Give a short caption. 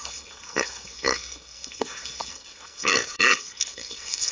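Grey rubber pig dog toy giving short grunting oinks as it is squeezed, about six in all.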